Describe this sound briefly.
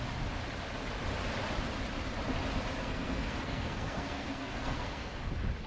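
Water rushing and hissing past the hull of a sailboat moving fast under sail, its wake churning white.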